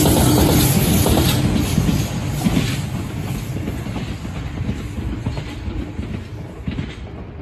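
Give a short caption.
Four-car Enshu Railway (Entetsu) electric commuter train passing, its wheels clattering over the rail joints.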